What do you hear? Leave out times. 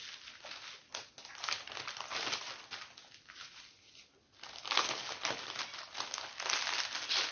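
Plastic packaging crinkling and rustling as it is handled.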